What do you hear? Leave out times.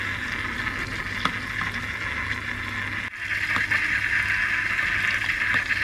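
Water from a small bamboo spout fountain trickling and splashing steadily into a bamboo cup and a tray of pebbles, with a low steady hum underneath.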